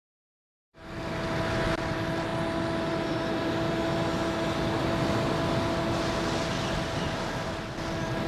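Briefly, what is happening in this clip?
Onboard sound of an electric fixed-wing FPV model plane in flight.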